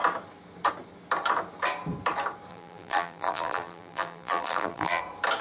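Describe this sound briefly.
Ratcheting spanner clicking as it is swung back and forth, winding the swingarm mount bolts in: rapid runs of sharp clicks with short pauses between strokes.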